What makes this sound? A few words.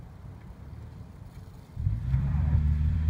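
car engine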